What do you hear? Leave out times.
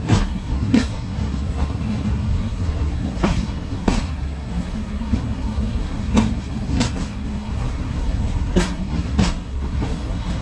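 Passenger train rolling slowly out of a station.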